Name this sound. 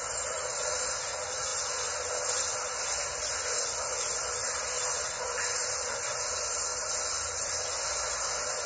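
hiss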